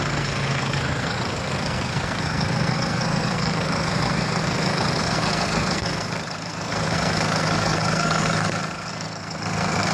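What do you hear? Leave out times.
New Holland T4.95 tractor's diesel engine running steadily at idle, a constant low hum under an even noisy drone.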